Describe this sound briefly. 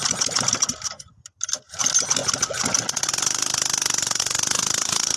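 Small red petrol engine of a wooden fishing boat being started by hand.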